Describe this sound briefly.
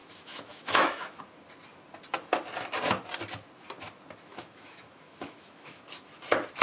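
A kitchen knife cutting a firm root vegetable into chunks on a plastic cutting board.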